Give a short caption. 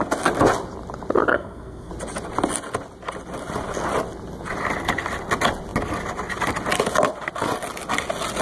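Blue-and-gold macaw tearing and crunching the cardboard of a pizza box with its beak, in irregular bouts of ripping and snapping with a couple of brief pauses.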